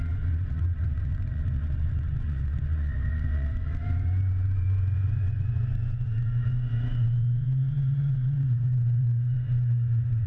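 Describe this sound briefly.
Motorcycle engine heard close up from the bike's own handlebars, running continuously under way.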